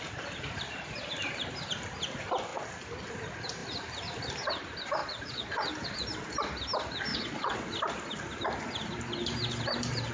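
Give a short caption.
A hen clucking softly while her chicks peep over and over. The chicks make quick, high, downward-sliding peeps and the hen gives short, lower clucks.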